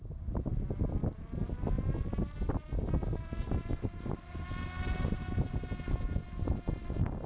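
SAB Goblin 570 electric RC helicopter's motor and rotor whine, rising steadily in pitch for several seconds and then levelling off, under heavy wind buffeting on the microphone.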